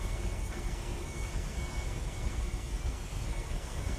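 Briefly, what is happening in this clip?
Steady machinery drone of a ship's engine room at sea, with the main engine and auxiliary machinery running, heard inside the engine control room: a deep rumble with a faint steady whine above it.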